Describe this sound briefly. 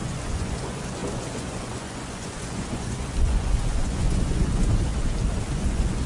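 Heavy rain falling steadily, with thunder rumbling several times.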